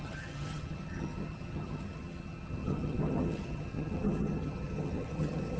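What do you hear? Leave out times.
Running noise inside a Seoul Subway Line 2 train car in motion: a steady low rumble of wheels on track under a faint steady hum.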